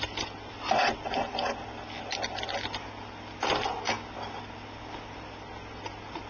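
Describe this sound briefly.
Small metal tools clicking and snapping against the sheet-metal frame of an LCD panel as it is pried loose.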